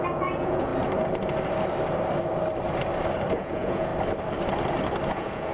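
Cabin running noise of a 2013 Hino Blue Ribbon II (QPG-KV234N3) diesel city bus under way: a steady engine and drivetrain hum with two held tones, over road and tyre noise.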